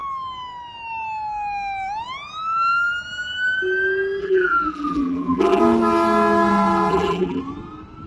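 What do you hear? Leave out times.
Emergency vehicles responding with sirens and air horns.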